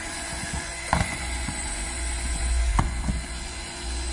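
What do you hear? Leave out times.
Electric screwdriver running steadily as it backs out the crankcase screws of a STIHL FS 220 brushcutter engine, with a few sharp metal clicks.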